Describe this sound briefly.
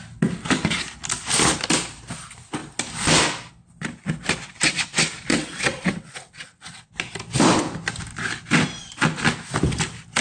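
Plastic packing straps on a cardboard box being cut and pulled with a hand cutter, with the box handled: an irregular run of clicks, snaps and rustling scrapes, a few of them louder.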